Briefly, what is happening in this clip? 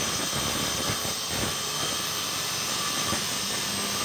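SKIL corded circular saw cutting through a sheet of plywood.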